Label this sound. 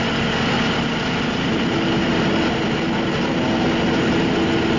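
fire truck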